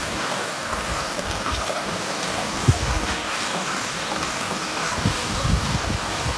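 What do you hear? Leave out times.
Water pouring in a steady stream into a container, with a few soft knocks.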